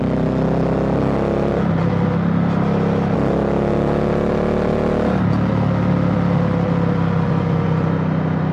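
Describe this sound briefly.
Triumph Bonneville T120's parallel-twin engine heard from the saddle, pulling up through the gears with its pitch rising and falling back at each shift.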